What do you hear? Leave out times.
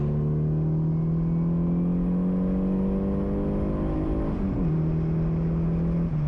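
Car engine heard from inside the cabin, pulling hard under acceleration, its pitch climbing steadily.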